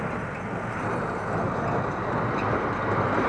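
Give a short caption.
Welger AP53 conventional baler working behind a Massey Ferguson 6150 tractor, making and pushing out hay bales, with the tractor engine running.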